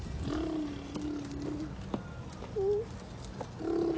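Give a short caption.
A toddler making engine noises with her voice.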